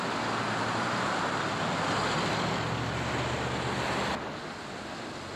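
Rushing noise of a passing road vehicle, with a low engine hum swelling about two seconds in, cutting off abruptly a little past four seconds.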